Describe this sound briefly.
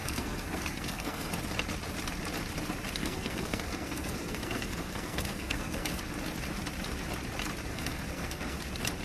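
Steady rain on a window pane: a continuous even rush, heaviest in the low range, with many scattered sharp ticks of drops striking the glass.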